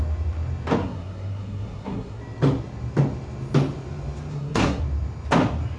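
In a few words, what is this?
knocks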